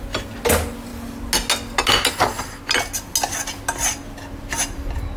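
Irregular clicks and clinks of dishes and utensils being handled on a countertop, over a faint steady hum.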